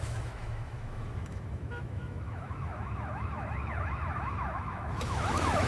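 An emergency vehicle siren, its pitch rising and falling rapidly several times a second, starting about two and a half seconds in, over a low steady rumble of car and road noise.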